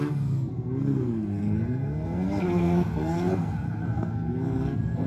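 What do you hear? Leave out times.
Drift car engine revving hard, its pitch rising and falling again and again as the throttle is worked through a drift, with the tyres skidding and squealing.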